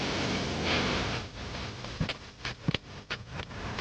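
A steady hiss, then from about a second and a half in a quick, uneven string of sharp cracks: shots from a 9mm AR-pattern carbine.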